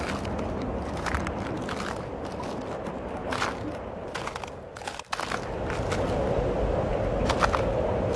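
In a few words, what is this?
ice cracking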